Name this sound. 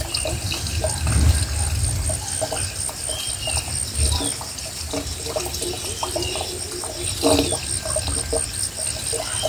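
rooster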